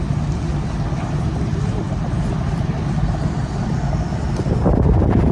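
Steady low outdoor rumble. About four and a half seconds in it gives way to louder, irregular gusts of wind buffeting the microphone.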